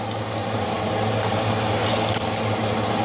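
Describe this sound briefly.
Cooked chicken pieces scraped out of a glass bowl with a spatula and plopping into a pot of simmering soup.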